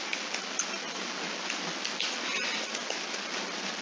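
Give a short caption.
Computer keyboard keystrokes while an email address is typed: scattered, irregular clicks over a low background hiss.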